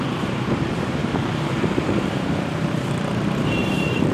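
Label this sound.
train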